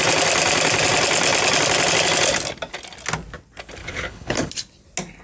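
Domestic sewing machine running fast, stitching a sleeve seam on a kurti, with a rapid even chatter that stops abruptly about two and a half seconds in. A few short clicks follow.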